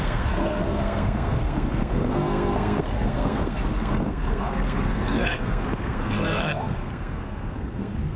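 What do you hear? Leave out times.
BMW M6's naturally aspirated 5.0-litre V10 accelerating hard under full throttle, heard from inside the cabin.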